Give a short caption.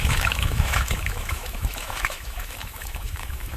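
A brief shout.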